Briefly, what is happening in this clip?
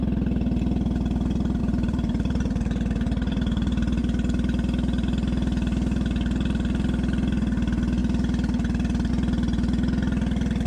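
Outboard engine idling steadily during its after-service test run.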